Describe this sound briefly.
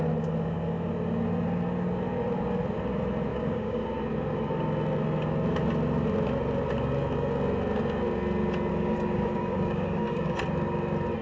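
Race car's engine heard from inside the cabin while lapping a circuit, running hard under load with its pitch rising and falling as the car accelerates and slows for corners, over a steady hiss of road and wind noise.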